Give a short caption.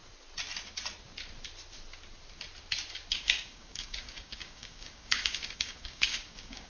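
Keystrokes on a computer keyboard, typed in irregular small clusters.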